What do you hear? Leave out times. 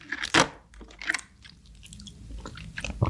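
Close-up eating sounds of soy sauce marinated crab (ganjang gejang): crab shells clicking and crackling as pieces are picked off the plate and handled, with chewing sounds. Sharp separate clicks.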